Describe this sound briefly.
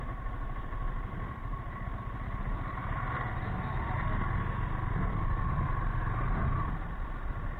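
Yamaha R15 V3 motorcycle's 155 cc single-cylinder engine running as the bike is ridden, with a steady low rumble of wind and road noise on the camera microphone.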